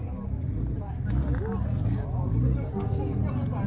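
Indistinct voices of people talking nearby, over a steady low rumble.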